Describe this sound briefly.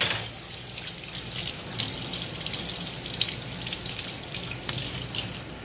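Faucet spray running steadily into a stainless steel sink.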